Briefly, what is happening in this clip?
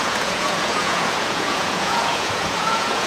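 Steady rushing background noise with faint distant voices.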